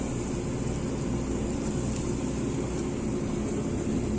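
Breaded chicken pieces deep-frying in a pot of oil over a low gas flame: a steady, even sizzling hiss.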